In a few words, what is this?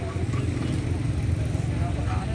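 truck engine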